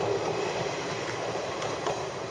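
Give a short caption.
Electric commuter train pulling out and running past along the platform, wheels clacking over the rail joints.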